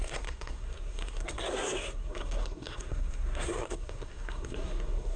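Close-miked eating sounds as marrow is dug out of braised beef bone sections with a wooden utensil: a run of small clicks and crackles, with two louder, longer rushes of noise about one and a half and three and a half seconds in.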